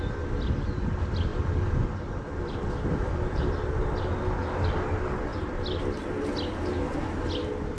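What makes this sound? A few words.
bird, wind noise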